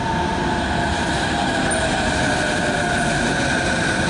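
Chiba Urban Monorail Series 0 suspended monorail train running into the station, its Mitsubishi IGBT VVVF inverter giving a steady high whine with several tones over the running noise, growing a little louder as the train draws near.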